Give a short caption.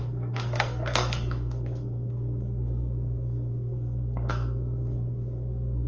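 Crinkling and rustling of a white paper packet being handled and unfolded.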